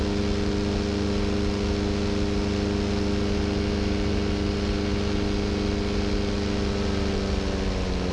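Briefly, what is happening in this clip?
Paramotor engine and propeller running steadily in flight.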